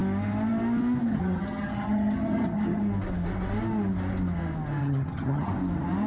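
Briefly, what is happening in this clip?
Renault Twingo R2 rally car's 1.6-litre four-cylinder engine heard from inside the cabin at racing speed. The engine note climbs and drops again and again: quick climbs cut off by sudden drops at the upshifts, and longer falling runs where the car brakes and shifts down for corners.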